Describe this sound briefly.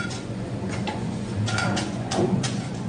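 Whole spices being dry-roasted in a non-stick frying pan and pushed around with a wooden spatula: scattered light ticks and clicks over a steady low hum.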